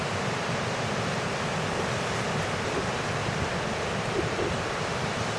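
Rough, wind-driven sea surf breaking over rocks and shallows: a steady, even rush of waves in strong wind.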